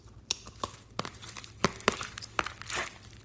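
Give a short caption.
Slime being handled by hand: clear slime pulled from a plastic container and pressed into a slime mix, with sticky crackles and pops and plastic crinkling.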